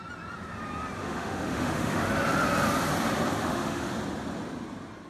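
A rushing, rumbling swell of noise that builds for about three seconds and then fades out, with a faint high whine riding on top.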